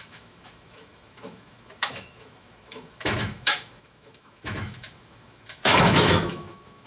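Scattered knocks and clanks, then a heavy bang nearly six seconds in that dies away over about half a second.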